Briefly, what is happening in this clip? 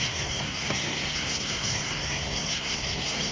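Night insects chirping in a steady chorus.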